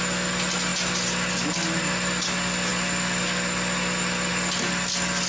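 Steady mechanical hum of the CO2 laser engraver's running equipment, with scattered light clicks and taps as a rolling pin is set on the rotary attachment and measured.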